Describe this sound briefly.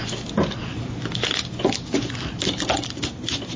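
Clear sticky tape being pulled from its roll and pressed down onto cardstock, with irregular crinkling and light clicks and taps as the paper and parts are handled.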